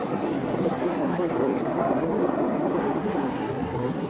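Radio-controlled Canadair CL-415 model plane flying overhead, its twin propellers giving a steady drone, mixed with wind noise on the microphone.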